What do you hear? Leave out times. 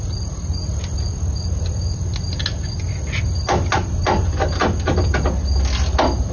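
Ratchet and socket clicking and clinking in short bursts as the bolts of a starter solenoid are tightened onto a truck's fender well, over a steady low hum and a steady high-pitched chirring.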